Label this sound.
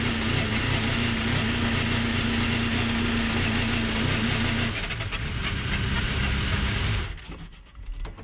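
race car engine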